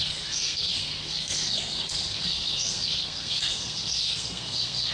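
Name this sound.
chirping chorus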